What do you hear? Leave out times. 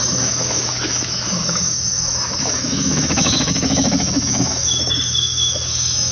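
Steady, high-pitched chorus of night insects such as crickets and katydids in rainforest.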